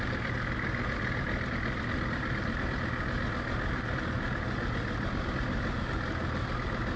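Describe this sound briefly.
A small boat's motor runs steadily at low cruising speed, with an even low rumble and hiss.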